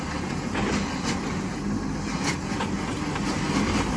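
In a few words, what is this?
garbage truck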